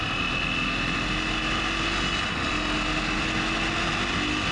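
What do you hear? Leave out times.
KTM 500 single-cylinder four-stroke dirt bike engine under way, its pitch climbing as it accelerates and dropping back, over and over, with wind rushing on the microphone.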